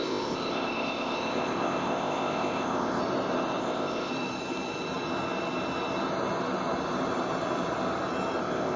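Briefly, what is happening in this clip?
Bagotte BG800MAX robot vacuum cleaner running on carpet: a steady whir of its suction fan and brushes with a thin, high, steady whine over it.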